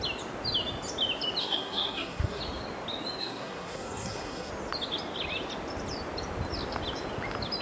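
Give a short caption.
Strong wind rushing steadily through the forest canopy.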